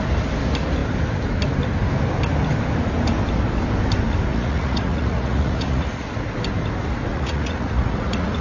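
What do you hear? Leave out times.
Road traffic at a city street crossing: cars passing.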